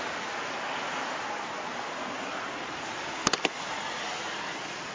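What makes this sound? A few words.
wind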